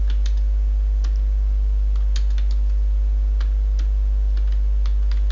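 Computer keyboard being typed on: a dozen or so irregular keystroke clicks as a command is entered, over a steady low electrical hum.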